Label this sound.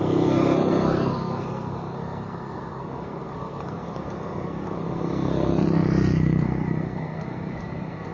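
vehicle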